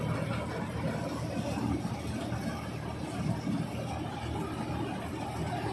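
A John Deere combine harvester running steadily, its engine and machinery working under load as it struggles through deep mud.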